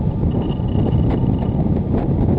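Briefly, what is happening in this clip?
Rushing wind on the bike-mounted camera's microphone and the rumble of knobby mountain-bike tyres rolling at speed.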